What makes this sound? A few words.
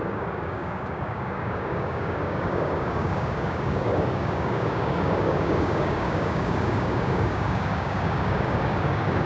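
traffic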